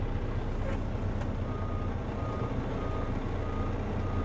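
Freightliner dump truck's diesel engine idling, with its backup alarm beeping: about five short, evenly spaced beeps on one pitch, starting a little under two seconds in, quieter than the engine. A few sharp clicks come through as well.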